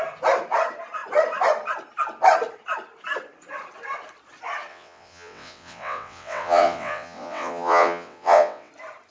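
Two dogs vocalising in rough play: a rapid run of short barks and yips, a few a second, thinning out midway and picking up again near the end.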